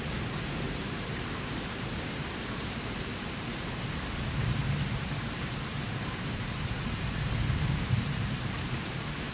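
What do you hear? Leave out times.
Steady rain falling during a thunderstorm.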